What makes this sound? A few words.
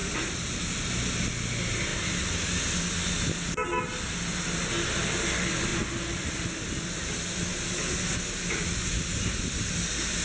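steam locomotive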